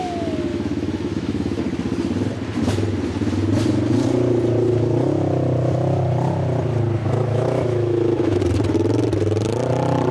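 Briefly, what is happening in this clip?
Polaris RZR XP 1000 parallel-twin engine in an off-road buggy, running under load while driving off-road, the revs falling and rising with the throttle.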